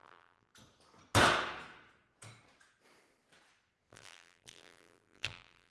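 Weight-stack plates of a cable lat pulldown machine dropping back onto the stack as the handle is let go: one loud metal clank about a second in that rings briefly. Lighter knocks follow, and a sharp metallic click near the end as the selector pin is moved in the stack.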